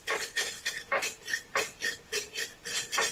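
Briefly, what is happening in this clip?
Folded paper slips rattling inside a ceramic mug that is shaken quickly and evenly with a hand held over its top.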